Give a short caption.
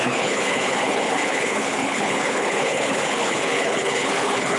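Steady rushing room noise of a large hall's air conditioning, with a faint steady high whine.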